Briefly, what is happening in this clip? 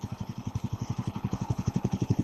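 TVS Apache RTR 200's single-cylinder four-stroke engine through its stock exhaust, idling with quick even pulses that grow louder.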